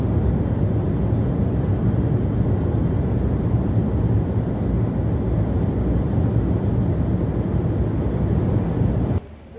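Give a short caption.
Steady cabin noise of a jet airliner in cruise, engine and airflow noise heard from a window seat, loud and even.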